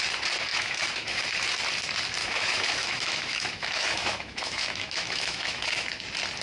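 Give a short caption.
Sheets of wrapping paper rustling and crinkling as hands fold them and gather them around a bouquet's stems.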